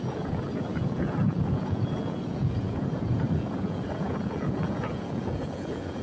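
Low, uneven rumble of a vehicle on the road, with wind buffeting the microphone.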